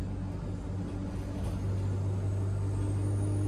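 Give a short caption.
Bus engine running steadily as the bus drives along, heard from inside the passenger saloon with a deep hum and road rumble.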